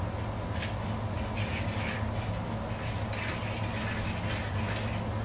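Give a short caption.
A steady low hum, with a few faint scattered taps and scratches of a cat's claws against a wooden door as it clings to the top edge.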